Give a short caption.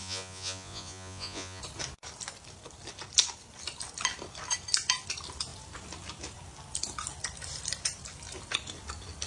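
Wooden chopsticks clicking and scraping on a ceramic plate, many short taps throughout, with chewing and mouth sounds of someone eating.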